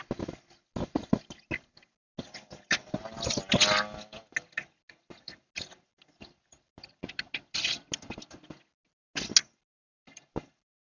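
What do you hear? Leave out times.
Intermittent handling noises of foam pieces and a glue can being worked on a motorcycle seat base.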